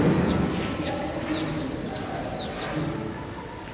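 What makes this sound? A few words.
bird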